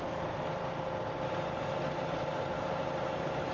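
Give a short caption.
Kenworth semi truck's diesel engine running steadily at cruising speed, heard from inside the cab on a gravel road: a constant drone with a steady hum, broken by occasional light clicks and rattles.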